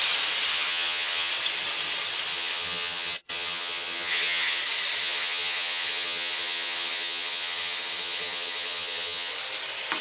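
Marinated chicken pieces sizzling steadily on a hot, oiled grill pan as they are laid in and pressed down. The sizzle cuts out for a moment about a third of the way through.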